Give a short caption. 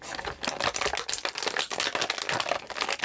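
Plastic action-figure packaging crinkling as it is handled and pulled apart: a dense run of small crackles, with a couple of short pauses.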